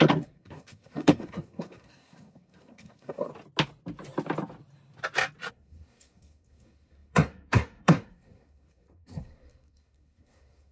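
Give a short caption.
Wooden tongue-and-groove ceiling boards being fitted and fastened.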